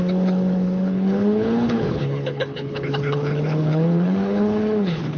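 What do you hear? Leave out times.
Turbocharged Audi S3 TFSI four-cylinder engine in a modified VW Caddy, heard from inside the cabin, accelerating along the track.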